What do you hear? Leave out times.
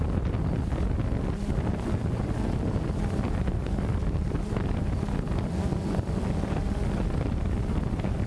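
A quadcopter drone's rotors buzz steadily, with wind rushing over the microphone. The motor pitch wavers and shifts a few times as the drone comes down low over the ground.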